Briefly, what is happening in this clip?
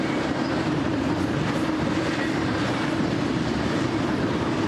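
Union Pacific double-stack intermodal freight cars rolling past: a steady rumble of steel wheels on rail, with a low hum that holds level throughout.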